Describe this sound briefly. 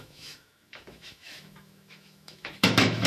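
Knocks and clatters of a microwave door and a plate being handled.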